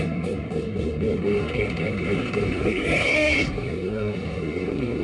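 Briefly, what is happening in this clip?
Small racing engine idling with a wavering pitch.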